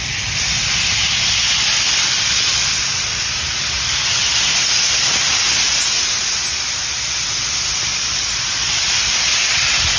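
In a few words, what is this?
frying meat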